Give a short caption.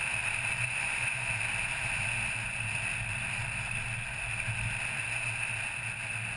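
Car driving, heard from inside the cabin: a steady low engine hum under tyre and road noise.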